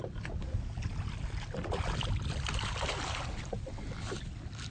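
Water splashing and slapping as a hooked fish is reeled up to the surface beside a jet ski. Low wind rumble on the microphone runs underneath, and the splashing is busiest around the middle.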